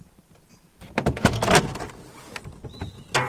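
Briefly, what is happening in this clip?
Motorhome roof hatch over the kitchen being worked by hand.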